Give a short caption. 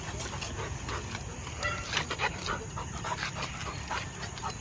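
A boxer and stray dogs roughhousing at close range: faint dog sounds with scattered light scuffs and clicks, and no loud barking.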